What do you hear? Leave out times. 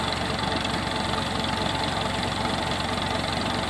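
Tractor engine running steadily under load, driving a new tubewell pump, with pumped water gushing from the outlet pipe into a brick basin.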